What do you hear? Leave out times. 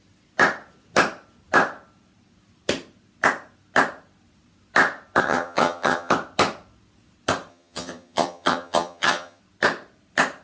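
One person's bare hands clapping short rhythm patterns, a few claps to each group with brief pauses between groups. These are call-and-response clapping rhythms for listeners to echo, ending on the one rhythm they are not to clap back.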